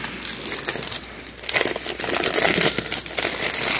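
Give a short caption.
Clear plastic shrink-wrap being torn and peeled off a Blu-ray case, crinkling in irregular bursts.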